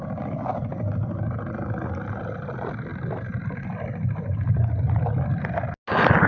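Muffled underwater rumble of a boat's engine and moving water, heard through the water. About six seconds in there is a brief cut, then a louder rush of water splashing at the surface by the hull.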